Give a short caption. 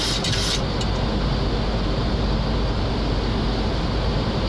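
Steady rush of airflow and engine noise on a Boeing 737 flight deck on final approach.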